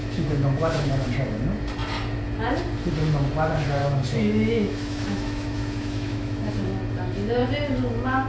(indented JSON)
{
  "title": "SBG, Forn de Pa Griera - comprando pan",
  "date": "2011-07-22 11:00:00",
  "description": "Una escena habitual en el horno de pan del pueblo, con ese sonido característico de la máquina para cortar las rebanadas.",
  "latitude": "41.98",
  "longitude": "2.17",
  "altitude": "878",
  "timezone": "Europe/Madrid"
}